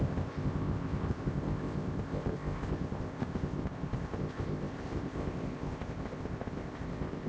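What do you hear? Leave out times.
A car driving along a city street: steady engine and road noise.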